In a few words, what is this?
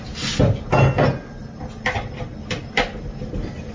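kitchen handling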